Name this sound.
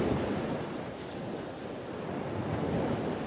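surf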